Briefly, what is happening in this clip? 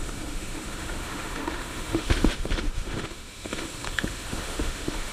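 Mountain bike riding over a dirt singletrack trail: tyres crunching and the bike rattling, with a sharp clatter over bumps now and then. A low rumble underneath sounds like wind on the microphone.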